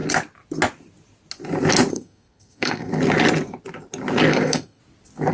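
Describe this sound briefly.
Wooden toy train engines pushed by hand along wooden track, their wheels rattling over the rails in about six short runs with brief pauses between, and a few sharp clicks as they cross track joints.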